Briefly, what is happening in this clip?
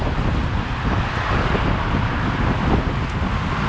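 Wind buffeting the microphone of a camera on a moving bicycle, a low fluttering rumble over steady city road traffic.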